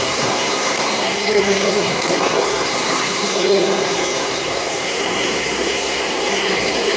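Moolan cordless stick vacuum cleaner running steadily on carpet: a steady motor hum over a rush of suction air. There is one short knock right at the start.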